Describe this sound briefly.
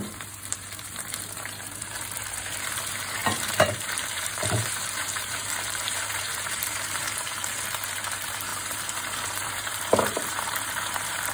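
Sliced onions frying in hot oil in a non-stick karahi, a steady sizzle as they cook down to golden brown.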